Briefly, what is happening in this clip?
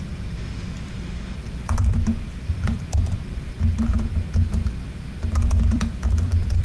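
Typing on a computer keyboard: short runs of key clicks with brief pauses between them, as a sentence is typed.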